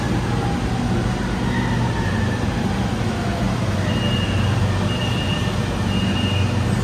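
Metro platform with a train standing at it: a steady low hum under a general rumble. About four seconds in, a series of short high beeps begins, repeating roughly once a second, like a train or platform-door warning signal.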